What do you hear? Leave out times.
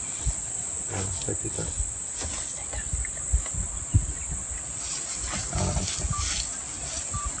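Steady high-pitched drone of insects, with scattered low thumps and rustles.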